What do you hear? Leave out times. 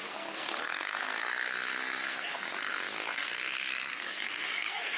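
Several racing quad (ATV) engines revving, their pitch repeatedly rising and falling as the quads accelerate through the bends, with several engines overlapping.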